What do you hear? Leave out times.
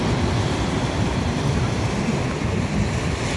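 Sea waves breaking and washing among boulders on a rocky shore, a steady surf, with wind rumbling on the microphone.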